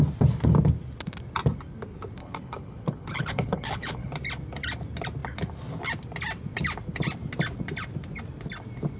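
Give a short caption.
Screwdriver turning out self-tapping screws from the plastic gearbox housing of a Makita HR2450 rotary hammer: small scrapes and clicks.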